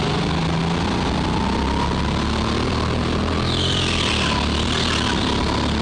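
Go-kart engine running hard, heard loud and close from a camera mounted on the kart, its pitch rising and falling as the driver works the throttle. A higher hiss joins about two-thirds of the way through.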